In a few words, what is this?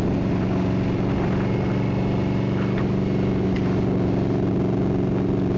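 motorcycle exhaust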